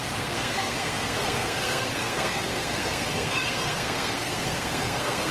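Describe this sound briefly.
Steady, loud machinery noise from a fish-processing line on a factory ship, with conveyors and processing machines running continuously.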